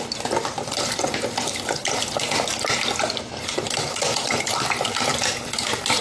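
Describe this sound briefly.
Chopsticks beating eggs into a starch-and-water mix in a plastic tub.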